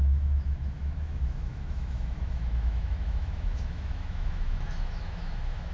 poems garden, Via Pasquale Besenghi, Trieste, Italy - abandoned well
small stones and dry leaves falling into forgotten well
7 September